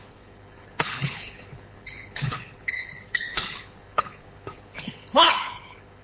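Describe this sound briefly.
Badminton rally in a hall.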